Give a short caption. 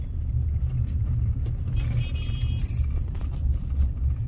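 Steady low road rumble of a moving car heard from inside the cabin, with light jingling clicks like loose keys over it.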